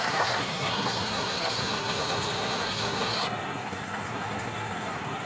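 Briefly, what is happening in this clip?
Rushing water of a shallow stream running over rocks.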